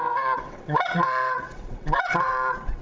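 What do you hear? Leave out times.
Goose honking, loud and close.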